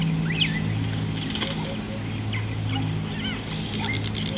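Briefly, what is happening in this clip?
Several wild birds chirping and trilling.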